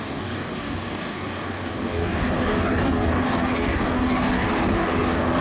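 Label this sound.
jet engine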